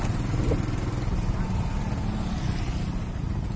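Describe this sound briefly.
Motorbike engine running steadily as it rides along, with rushing air and road noise.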